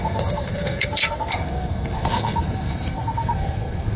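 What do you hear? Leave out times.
Small clicks and taps of an aluminium drink can and bamboo stakes being handled and fitted together as a trap is set.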